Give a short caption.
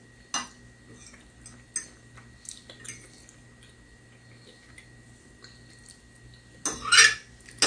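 Metal fork clinking and scraping on a dinner plate while eating: scattered light clinks.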